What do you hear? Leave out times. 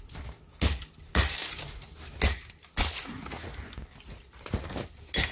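Dry dead spruce twigs and branches snapping and cracking as they are broken off for firewood, many sharp separate snaps.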